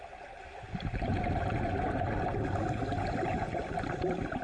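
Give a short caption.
Scuba regulator breathing heard underwater.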